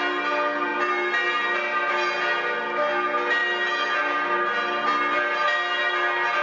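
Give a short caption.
Several church bells of a Catholic church tower ringing together in a full peal, strikes of different pitches overlapping continuously with no break.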